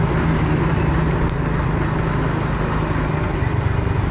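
Motorcycle engine running while riding through town traffic, mixed with road noise and the sound of surrounding vehicles; the engine note shifts about three seconds in.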